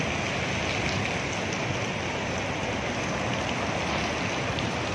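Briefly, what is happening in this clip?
Rain falling steadily: an even, dense hiss with faint scattered drop taps.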